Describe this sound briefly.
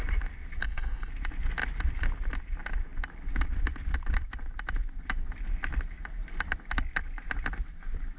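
Mountain bike descending a rough downhill trail at speed: wind buffeting the microphone as a constant low rumble, with the bike rattling and knocking sharply over roots, rocks and bumps.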